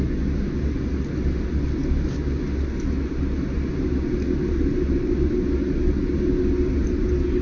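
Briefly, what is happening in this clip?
Steady low rumble of an airliner's jet engines and ground-rolling noise, heard inside the passenger cabin as the plane moves along the ground toward takeoff.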